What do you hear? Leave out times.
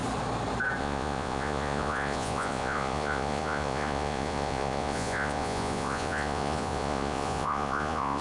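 Bombardier T1 subway train running through a tunnel, heard from inside the car: a steady, loud rumble of wheels on rail and running gear.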